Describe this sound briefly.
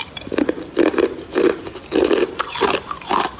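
Hard clear ice on a wooden popsicle stick being bitten and crunched between the teeth, a rapid run of sharp crunches and chewing.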